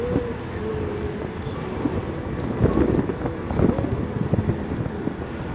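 Motorcycle riding along a road: engine running with a steady rumble and irregular low thumps, and a wavering engine tone that rises and falls.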